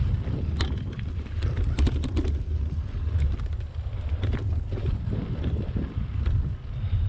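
Wind buffeting the microphone of a camera on a mountain bike riding dirt singletrack, a steady low rumble, with scattered clicks and rattles from the tyres and bike over leaves and twigs on the trail.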